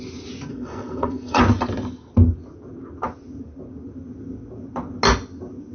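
Stainless steel plates being moved and set down on a kitchen counter: a few sharp knocks, the loudest about a second in and another about four and a half seconds in, with a duller thump in between.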